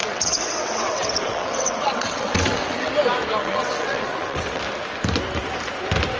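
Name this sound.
buzzer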